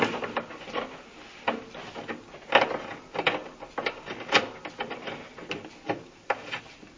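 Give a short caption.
Scattered small clicks, scrapes and knocks of metal parts being handled as a bolt is lined up and started into a Volvo 240's bonnet hinge.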